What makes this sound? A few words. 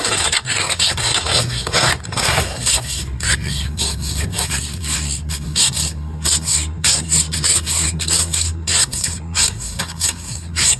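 trowel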